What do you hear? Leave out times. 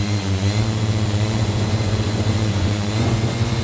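A 3DR Y6 multirotor's six motors and 15-inch propellers running in flight: a steady drone with a thin high whine, its pitch wavering slightly as the motors change speed.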